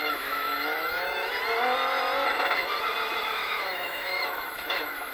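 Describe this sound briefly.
Toyota Hilux rally-raid car's engine heard from inside the cockpit under hard driving on a dirt stage, its pitch rising and falling as the driver accelerates, shifts and lifts.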